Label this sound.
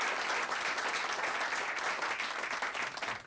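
applause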